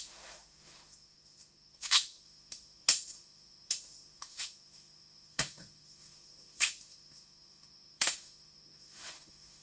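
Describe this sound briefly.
Irregular sharp snaps and cracks as small wild bamboo shoots are broken off by hand and dropped into a woven bamboo basket.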